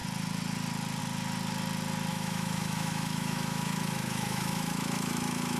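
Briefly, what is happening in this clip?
Sears ST16 garden tractor engine running steadily under load while plowing, its pitch sagging briefly a couple of times as the plow bites.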